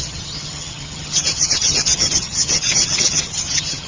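Rapid back-and-forth scraping strokes of a hand tool cutting and rasping through lantana roots and soil while the stump is dug out. A quick run of strokes fills the middle, with another short run near the end.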